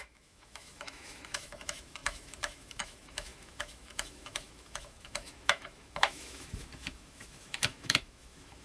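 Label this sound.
chainsaw controls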